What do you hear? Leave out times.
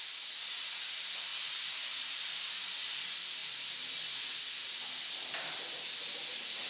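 Compressed air hissing steadily from a pneumatic ball-vulcanizing press.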